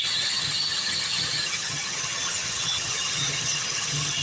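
Ground onion, tomato and spice paste frying in oil in a coated kadai, sizzling steadily, with one faint click just after the start.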